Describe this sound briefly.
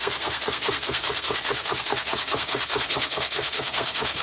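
Small homemade single-cylinder horizontal steam engine running on steam, its exhaust puffing in a rapid, even beat as the flywheel spins.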